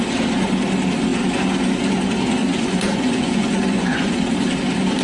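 A machine running with a steady hum, and a sharp snap near the end.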